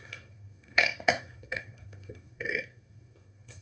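A child burping: two short burps about a second in, then another a little before three seconds.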